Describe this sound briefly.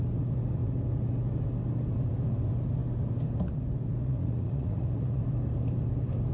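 Goodman gas furnace running with its front panel off: a loud, steady motor hum, with a few faint small ticks from handling the wiring.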